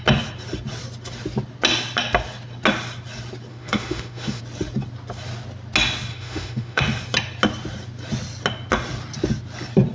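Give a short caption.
Hands pressing, patting and stretching pizza dough on a floured wooden board: irregular soft thumps, taps and rubbing on the wood.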